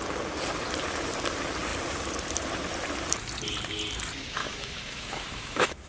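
Floured chicken leg pieces deep-frying in hot oil in a kadai: a steady sizzle with scattered crackles. A sharp click comes near the end, after which the sizzle falls away to a much quieter hush.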